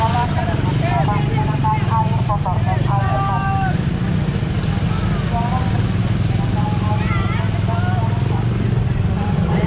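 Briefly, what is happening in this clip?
Motorcycle engine and road rumble running steadily.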